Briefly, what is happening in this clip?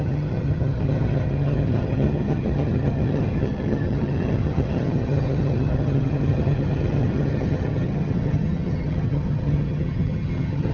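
Freight train cars (hoppers, tank cars and boxcars) rolling past at close range: steady, loud wheel-on-rail noise that runs on without a break.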